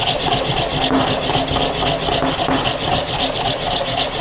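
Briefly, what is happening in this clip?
Manual plunger milk frother being pumped quickly up and down, its mesh plunger whipping milk into foam in a stainless steel pitcher: a fast, even run of strokes with a few sharper clicks of the plunger.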